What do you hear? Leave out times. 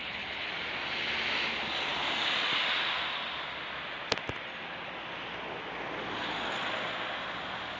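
Irisbus Citelis 12 city bus driving past in street traffic; the tyre and engine noise swells and fades.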